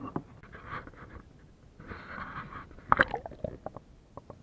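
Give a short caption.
Hand and camera going into a river to release a caught gudgeon: splashing and sloshing water, a short hiss of bubbles.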